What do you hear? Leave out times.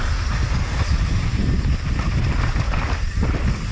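Wind buffeting the microphone of a mountain biker's camera on a fast downhill run, over the rolling of knobby tyres on loose dirt and the rattle of the bike over bumps. The noise stays steady, with small knocks scattered through it.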